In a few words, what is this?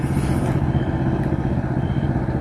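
hum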